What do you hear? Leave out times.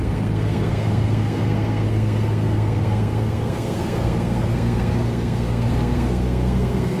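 Light propeller aircraft's engine and propeller droning steadily, heard inside the cabin on final approach.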